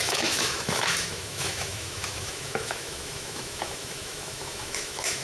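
Paper leaflet and thin card packaging handled: rustling and light clicks, busiest in the first second, then a few scattered taps, with another small run of clicks near the end.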